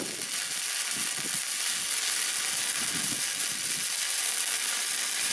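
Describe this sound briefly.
Stick (MMA) welding arc from an inverter welder set to 55 A, a 2 mm electrode burning on 2 mm steel: a steady, unbroken crackling sizzle.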